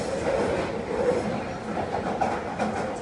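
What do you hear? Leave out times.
London Underground Northern line train running in a tunnel, heard from inside the carriage: a loud, steady rumble of wheels on rails.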